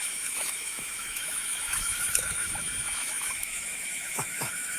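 Water sloshing and splashing around the legs of someone wading slowly through a shallow flooded rice paddy, under a steady chorus of night insects trilling at several high pitches. Two short downward-sliding calls come near the end.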